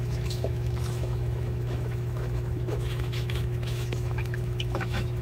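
Newborn puppies nursing against their mother, giving faint small clicks and rustles, over a steady low hum.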